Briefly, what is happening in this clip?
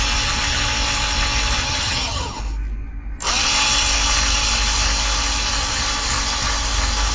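Small electric drill boring out a rivet post on a diecast toy car's metal baseplate.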